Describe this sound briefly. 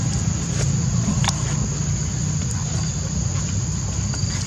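Steady high-pitched drone of insects, over a low steady rumble, with a few faint clicks.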